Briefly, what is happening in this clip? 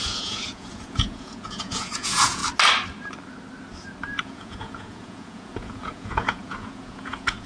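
3D-printed plastic parts being handled and fitted together: scattered clicks, knocks and short scrapes of plastic on plastic.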